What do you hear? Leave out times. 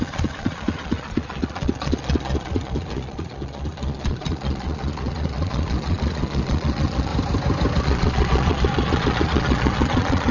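A công nông farm truck's diesel engine runs with a steady, evenly pulsed chugging beat.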